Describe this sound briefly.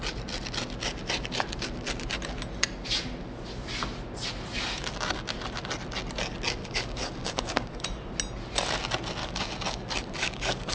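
Pizza wheel cutter rolling through a pizza's crisp, charred crust and scraping on the cutting board: a run of short, scratchy crunches, stroke after stroke.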